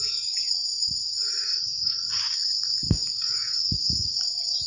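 Forest insects in a steady, high-pitched murmuring chorus. A single sharp tap about three seconds in, then two softer knocks.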